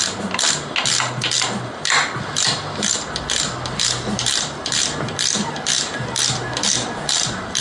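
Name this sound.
ratchet wrench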